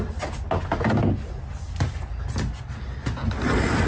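A heavy fold-out couch being manhandled and bumped against the RV's interior: a few solid knocks in the first second or so, then lighter knocks.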